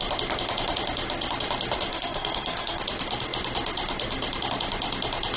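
Computer mouse button clicked rapidly and repeatedly, a fast even train of sharp clicks, several a second.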